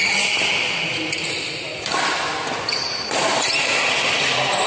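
Badminton doubles rally in a large hall: rackets striking the shuttlecock in sharp cracks, two louder hits about two and three seconds in, with shoes squeaking on the court floor and voices in the background.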